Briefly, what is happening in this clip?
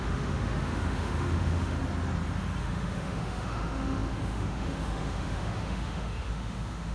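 Steady low motor-vehicle engine rumble with road traffic noise.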